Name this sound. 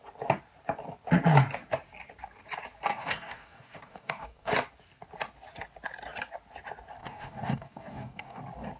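packaging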